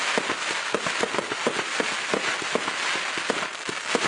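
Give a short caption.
X-CITE Night Ghost fireworks cake firing: shots going up and bursting with constant crackling and popping.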